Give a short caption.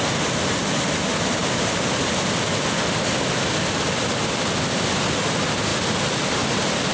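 Loud, steady rush of heavy whitewater from the Athabasca River's waterfall and rapids.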